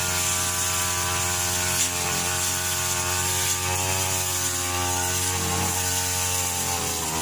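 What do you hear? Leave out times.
Backpack two-stroke brush cutter running at high revs while cutting grass, its engine note dipping briefly a few times.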